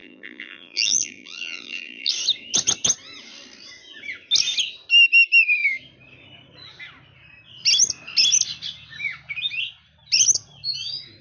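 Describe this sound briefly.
Male Oriental magpie-robin singing almost without pause: varied whistled phrases and chirps, broken by short sharp notes.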